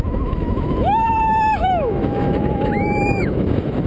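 Behemoth hypercoaster train running along the track at speed, a steady rumble and rush of air with a constant whine from the wheels. A rider's voice lets out a long held whoop about a second in and a shorter, higher cry near three seconds.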